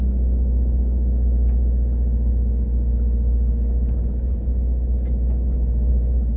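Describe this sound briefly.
Car driving slowly on a narrow road.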